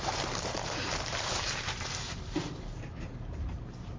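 Plastic wrapping on trading card packs crinkling and crackling as the packs are handled and opened, thinning to a few scattered crackles after about two and a half seconds.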